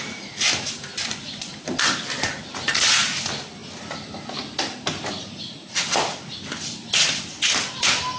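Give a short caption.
Irregular clicks, knocks and rustles of hands handling the cut-off machine and its parts as it is readied for a test run after a carbon brush replacement. The motor is not yet running.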